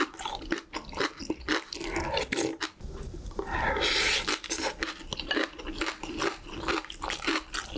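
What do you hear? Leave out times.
Close-miked eating: wet chewing and slurping of spoonfuls of doenjang stew broth with rice, with a few louder slurps.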